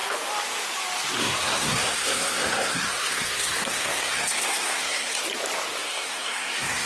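Bicycle rolling along an asphalt path: a steady hiss of tyres and passing air, with a few light clicks from the bike.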